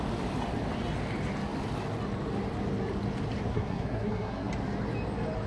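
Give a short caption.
A passing river tour boat's engine running with a low steady hum, over a wash of water lapping against the stone embankment.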